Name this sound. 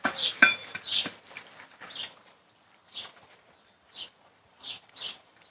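food bowl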